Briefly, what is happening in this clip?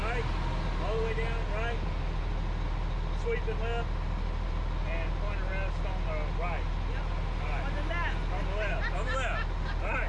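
A 2000 Freightliner FLD 112 semi truck's diesel engine idling steadily, heard from inside the cab with the door open, under people talking.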